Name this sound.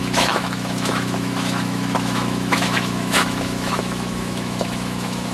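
ice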